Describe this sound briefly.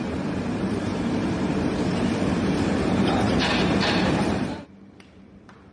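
Loud, steady rumbling kitchen noise around large coal-fired biryani pots under a metal exhaust hood. It grows louder.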